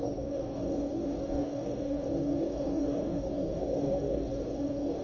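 Steady low hum with a faint hiss, unchanging throughout, with no distinct events.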